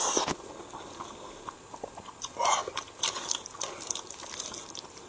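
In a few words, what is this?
eating noodles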